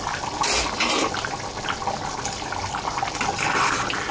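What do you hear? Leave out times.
Metal spoon stirring a wet keema and potato curry in a stainless steel saucepan, with sloshing of the liquid and sharp clinks of the spoon against the pan.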